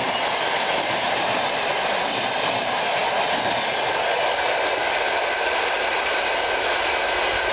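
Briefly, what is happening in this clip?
Passenger train coaches passing close by: a steady, loud rushing noise of steel wheels rolling on the rails.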